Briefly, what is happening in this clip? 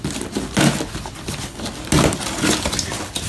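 Cardboard box being opened by hand: a crinkly rustle of cardboard and packing with four sharp snaps and knocks as the flaps are pulled and torn open.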